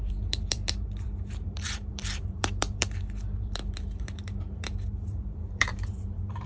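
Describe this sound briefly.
Hands handling a plastic toy kitchen set and its packaging: scattered sharp clicks and taps, with several spells of rapid rubbing and scraping.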